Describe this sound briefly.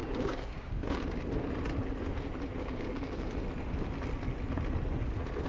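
Wind rushing over an action camera's microphone as a mountain bike rolls fast down a dirt trail, mixed with the rolling noise and occasional knocks of knobby tyres on hard-packed dirt.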